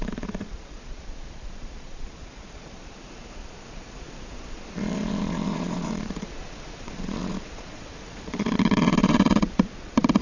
Assesse, Belgique - sorbier craque près d'Yvoir
wind blows and make an old sorbier long young branch crack on his old trunk
Assesse, Belgium, 24 August 2015